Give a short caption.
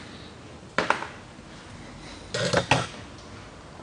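Scattered metallic clicks and clanks from a ratchet and the CVT oil pan as the pan is unbolted and worked loose. The clicks are irregular.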